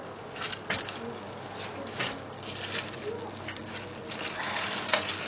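Dry leaves crackling faintly and irregularly as they catch fire in a stove, with rustling as a hand arranges them.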